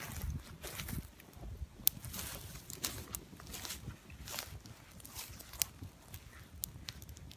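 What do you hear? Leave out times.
Twig bundle fire burning freshly fed with thicker sticks: irregular crackles and pops throughout, over a low steady rumble.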